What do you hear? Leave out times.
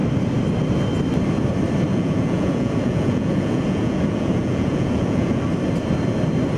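Steady drone of a C-17 Globemaster III transport plane in flight, its engines and airflow heard from inside the cargo hold.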